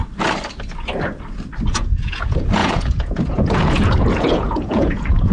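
Irregular knocks and clatter of a person handling fishing gear and moving about in a small aluminium boat, with water sloshing against the hull.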